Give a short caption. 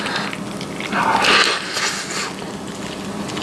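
Biting into a whole roasted pork knuckle with crisp crackling skin: crunching, tearing the meat off with the teeth and chewing.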